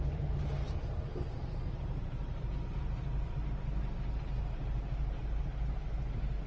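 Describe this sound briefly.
Scania R520's 16-litre V8 diesel idling steadily, heard from inside the truck's cab as a low, even rumble.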